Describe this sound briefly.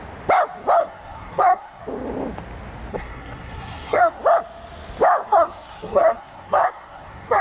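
Miniature long-haired dachshund barking repeatedly: about twenty short, sharp barks in uneven bursts.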